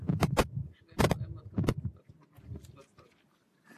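About four sharp, loud knocks in the first two seconds over low voices, then quieter.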